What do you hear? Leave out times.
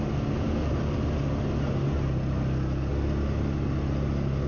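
CFMOTO side-by-side's engine running under load on a rocky trail.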